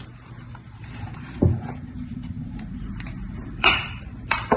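Small sharp clicks from handling a Canon PowerShot G7X Mark III compact camera: a soft knock, then a crisp click a little under four seconds in and a second click shortly after.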